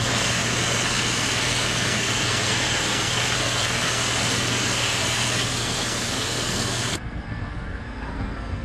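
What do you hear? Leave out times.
Beet pulp bin auger running with a steady hum while beet pulp pellets run through it into the feed wagon.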